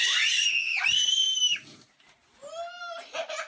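A young child's high-pitched screaming for about two seconds, then a child giggling and laughing near the end.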